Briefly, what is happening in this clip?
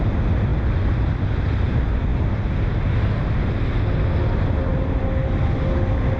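Sunseeker Manhattan 64 motor yacht under way: a steady low drone with water rushing past and wind buffeting the microphone.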